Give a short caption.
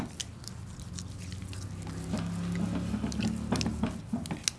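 Hands rubbing and kneading a lathered bare back, giving irregular wet squishing and light smacking sounds.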